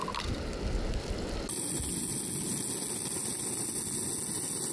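Chanterelle mushrooms sizzling in butter in a small pan over a backpacking canister stove: a steady frying hiss that gets much louder and brighter about one and a half seconds in.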